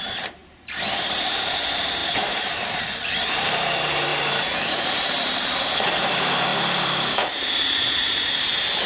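Power drill with a step drill bit boring holes through thin aluminium aircraft skin, about 0.020 inch thick. It gives a short burst at the start, pauses, then runs steadily with a high whine from about half a second in.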